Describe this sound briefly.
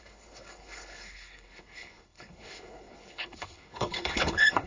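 Handling noise of cleaning a shotgun barrel.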